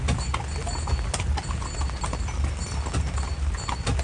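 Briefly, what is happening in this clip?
Carriage horse's hooves clip-clopping at a steady walk, many sharp irregular clops, over a steady low rumble.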